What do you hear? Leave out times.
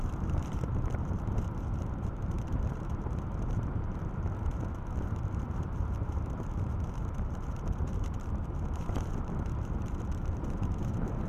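Steady wind and road noise from a vehicle moving along the road.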